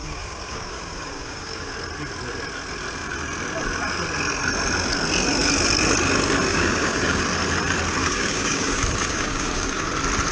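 Small 16mm-scale live-steam garden railway locomotive approaching and passing close by, its steam exhaust hissing, growing louder to a peak about five and a half seconds in.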